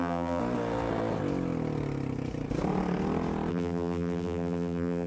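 Kayo K1 250 enduro motorcycle's single-cylinder four-stroke engine running under throttle while riding. Its pitch rises, dips about one and a half seconds in, climbs again and then holds steady.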